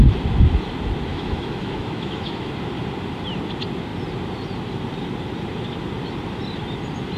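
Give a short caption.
Outdoor ambience: a steady low rumble of wind on the microphone.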